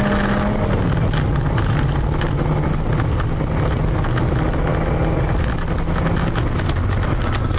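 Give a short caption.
Vehicle engine and heavy low road rumble recorded by a dash camera.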